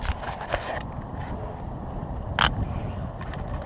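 Scattered sharp clicks and knocks from the fishing rod and reel being handled in an aluminium boat while a large fish is played. A quick cluster of clicks comes in the first second and one louder knock about two and a half seconds in, over a low rumbling noise.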